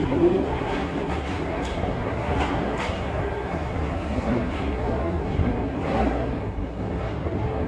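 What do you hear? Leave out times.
Tokyo Metro Marunouchi Line subway train pulling out of the station, with wheel and rail rumble and a motor whine that rises in pitch as it speeds up.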